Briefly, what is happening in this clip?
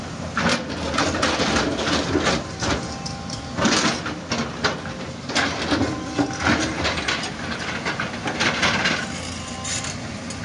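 JCB JS tracked excavator's diesel engine running steadily under load while its bucket scrapes and clanks against loose shale and stones clatter down the slope.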